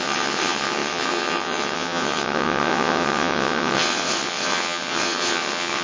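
Robotic welding arm's arc welding steadily, a dense, even noise without breaks.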